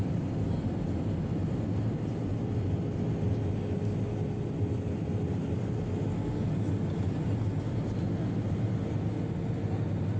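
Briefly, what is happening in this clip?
Steady roar of engine and airflow noise inside the cabin of an Airbus A321 airliner.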